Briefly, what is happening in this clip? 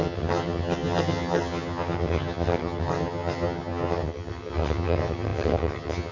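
Moving passenger train heard from an open coach door: a steady low rumble of the running gear.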